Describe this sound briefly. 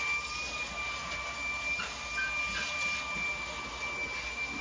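Cordless stick vacuum cleaner running steadily, a high whine over a rushing hiss as it is pushed over a rug.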